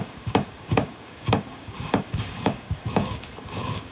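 Mini squeegee scraping chalk paste across a silk-screen transfer on a wooden board, a short, faint stroke about every half second.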